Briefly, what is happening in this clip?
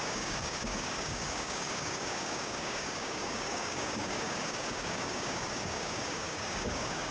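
Fast, turbulent whitewater of the Rogue River rushing steadily around a rowed raft, a continuous hiss of current, with now and then a brief knock.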